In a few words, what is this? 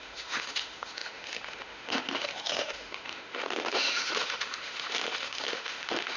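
chewing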